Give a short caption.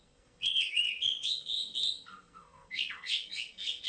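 Asian pied starling (jalak suren) singing: fast, varied chattering and whistled notes in short bursts with brief pauses between them, over a faint steady hum.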